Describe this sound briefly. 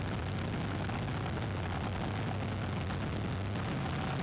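Motorcycle riding at speed: heavy wind rush over the microphone, with the engine running underneath.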